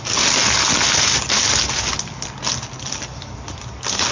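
Clear plastic bag crinkling as the 6.5-inch car speaker wrapped in it is handled. The rustling comes in bursts for the first couple of seconds, dies down, then picks up again near the end.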